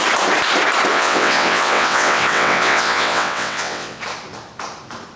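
Audience applauding, the dense clapping dying away over the last couple of seconds into a few scattered claps.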